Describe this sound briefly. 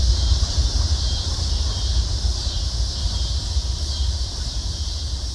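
Outdoor ambience: wind rumbling on the microphone with a steady high hiss above it, slowly fading.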